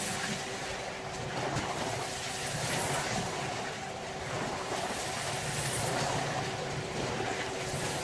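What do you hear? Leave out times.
Rug being washed with motorised cleaning equipment: a steady motor hum under rushing, spraying water that surges now and then.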